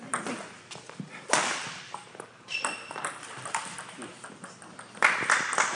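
Badminton rackets striking a shuttlecock in a rally: a run of sharp pinging hits at uneven spacing, the loudest about a second in, with a short squeak near two and a half seconds in. Voices and a thicker cluster of hits join in during the last second and a half.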